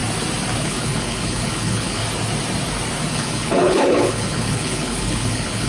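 Sliced mushrooms frying in hot oil in a steel pan on a gas stove: a steady sizzling hiss. A short, louder sound about four seconds in.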